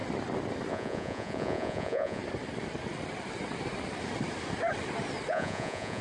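A dog barking in short barks, one about two seconds in and then three in quick succession near the end, over a steady wash of wind and water.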